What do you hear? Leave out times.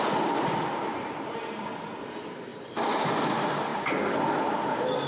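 Racquetball rally.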